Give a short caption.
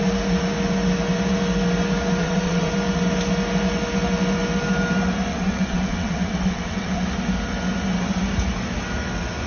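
Lochinvar Knight fire-tube boiler running: a steady hum with faint whining tones from its combustion blower and circulator.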